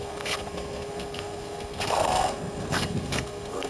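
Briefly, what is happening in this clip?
Morgan mare's hooves beating on the dirt of a round pen as she canters loose.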